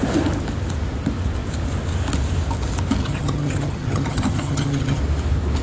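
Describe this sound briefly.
A cat pawing at a tethered sisal-rope ball and a sisal-wrapped scratching post: faint, irregular soft clicks and scratches of claws catching on the rope, over a low steady hum.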